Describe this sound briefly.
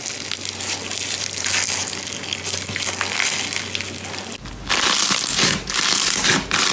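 Hands squeezing, cracking and peeling slime- and clay-coated squishy toys and a foam-bead ball, with crackling, crunching and tearing.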